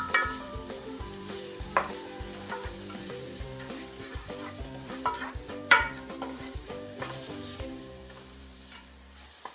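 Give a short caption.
Wooden spatula stirring and scraping sliced onions and ground spices frying in oil in a nonstick pan, with a light sizzle and occasional sharp knocks of the spatula against the pan.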